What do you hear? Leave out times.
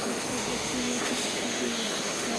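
Rural outdoor ambience: a steady high-pitched insect drone under scattered short bird chirps and calls, with a few soft clicks.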